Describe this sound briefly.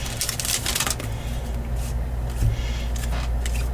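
A foil wrapper of an Upper Deck Spider-Man Metal Universe hobby pack crinkling and tearing open.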